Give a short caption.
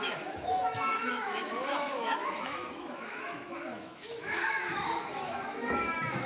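Many children talking and calling out at once: a continuous chatter of overlapping young voices, with no single voice clear enough to follow.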